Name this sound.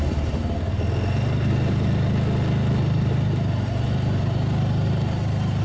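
UTV engine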